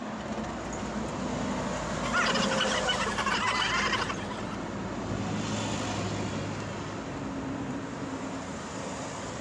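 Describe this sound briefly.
Street traffic noise: motor vehicles running past in a steady road rumble.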